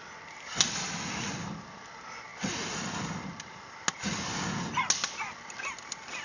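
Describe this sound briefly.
A person blowing hard on smouldering tinder in a fire pit to coax it into flame.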